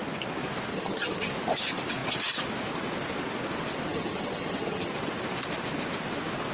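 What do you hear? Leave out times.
A small knife scraping and cutting into the bark of a lychee branch in short strokes.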